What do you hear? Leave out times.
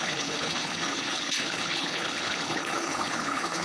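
Chicken curry simmering in an aluminium pot on a gas stove, a steady bubbling hiss.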